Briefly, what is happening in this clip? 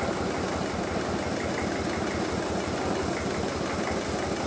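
Steam railway running sounds: a steady, dense rumbling and hissing din from a steam locomotive and its train.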